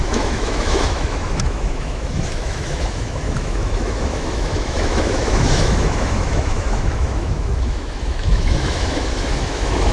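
Sea waves washing and splashing against the rocks of a stone jetty, surging a few times, with wind rumbling on the microphone.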